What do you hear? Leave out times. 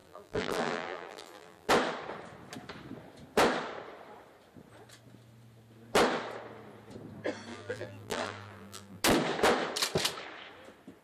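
Remington 870 pump-action shotgun firing 00 buckshot.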